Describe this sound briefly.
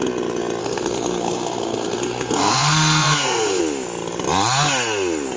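Two-stroke New West chainsaw cutting rosewood branches, revving up again and again and dropping back to idle between cuts.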